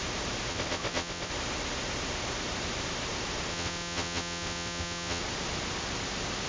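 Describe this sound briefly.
A steady, unbroken 11636 Hz sine-wave test tone, one pure high-pitched whistle at a constant level, played as a speaker test and speaker-cleaning tone.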